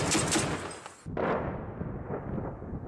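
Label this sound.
machine gun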